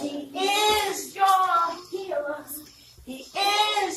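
A woman singing a gospel hymn without accompaniment, in drawn-out, bending notes with no clear words.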